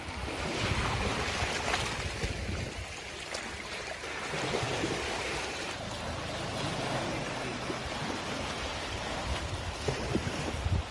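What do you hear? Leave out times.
Muddy Ganga floodwater washing and lapping against an earth riverbank, swelling and easing in irregular surges, with wind buffeting the microphone.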